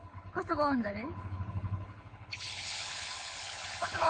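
Small fish frying in hot oil in a wok over a wood fire: a steady sizzle starts suddenly about halfway through and keeps going. A low rumble runs under the first half, with a short spoken remark near the start.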